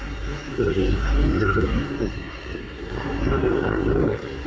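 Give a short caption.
SAB Goblin Mavraken 800 electric RC helicopter flying.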